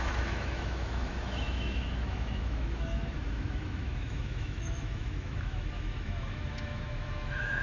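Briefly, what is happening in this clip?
Steady low rumble of tyres and engine heard inside a moving car's cabin.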